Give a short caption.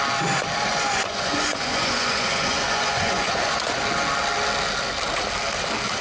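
A 1950s battery-operated bartender toy's motor whirring as its arm shakes a metal cocktail shaker.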